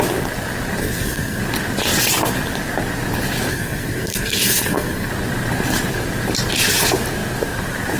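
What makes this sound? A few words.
book pages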